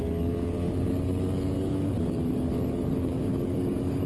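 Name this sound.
motorcycle engine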